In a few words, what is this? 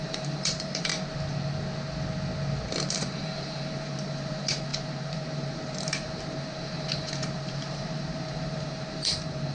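plastic parts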